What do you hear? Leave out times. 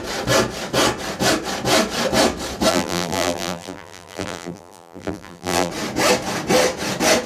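Handsaw cutting through a wooden panel by hand in fast, even back-and-forth strokes, with two short breaks.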